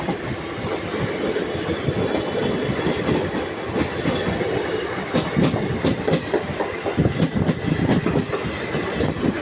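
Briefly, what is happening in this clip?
Indian Railways ICF passenger coaches running past close by, a steady loud rumble and clatter of wheels over rail joints.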